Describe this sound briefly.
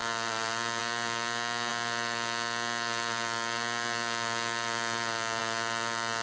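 Forster 29 spark-ignition two-stroke model aero engine running flat out at about 7,000 rpm on a test stand, turning an 11x6 propeller with a steady high buzz.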